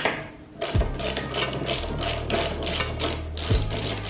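Ratchet wrench with a 12 mm socket clicking rapidly, about six clicks a second, as it is worked back and forth to undo a scooter's front brake caliper mounting bolt.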